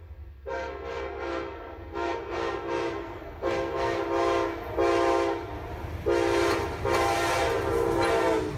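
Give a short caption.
Approaching diesel locomotive sounding its air horn in a series of loud blasts of varying length, the last one long, over the low rumble of the engine and train.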